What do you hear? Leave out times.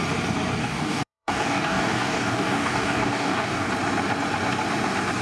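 Shantui DH17C2 crawler bulldozer's diesel engine running steadily under load as it pushes and spreads dirt.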